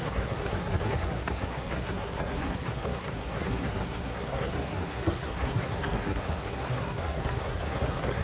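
Motorboat under way: a steady engine hum beneath wind buffeting the microphone and water rushing past the hull.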